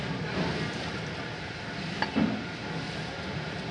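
A cleaver chopping through catfish onto a wooden stump block: one sharp knock about two seconds in, over steady background noise.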